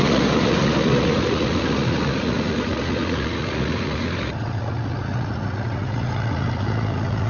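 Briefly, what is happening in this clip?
Mahindra Yuvo 585 tractor's diesel engine running steadily under load as it drives a rotavator through wet paddy mud.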